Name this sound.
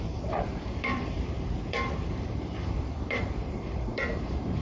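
spatula and pan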